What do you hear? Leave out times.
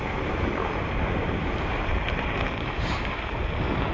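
Wind buffeting the microphone over the low, steady running of a Jeep Grand Cherokee crawling slowly across snow moguls.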